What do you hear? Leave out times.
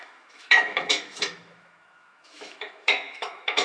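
Metal-on-metal clinks and clanks of hand tools and parts being handled against a tractor's casing.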